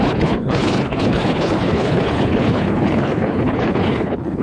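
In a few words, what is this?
wind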